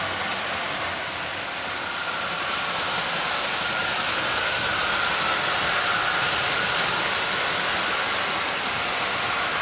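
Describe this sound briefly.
Model trains running on the layout's track: a steady whirring of the small electric motors and the wheels on the rails.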